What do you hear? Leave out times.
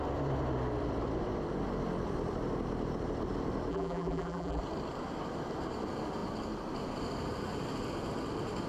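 Two-stroke 125cc TaG kart engine, heard on board.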